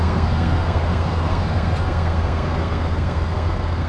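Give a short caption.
Steady flight-deck noise of a Boeing 737 climbing through cloud.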